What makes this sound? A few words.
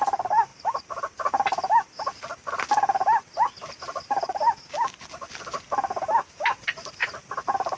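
waterhen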